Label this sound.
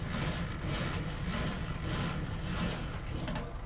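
trailer landing gear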